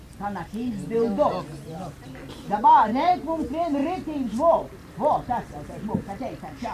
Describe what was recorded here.
The celebration of new boat launching.